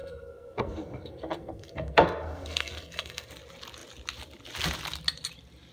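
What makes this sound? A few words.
honey extractor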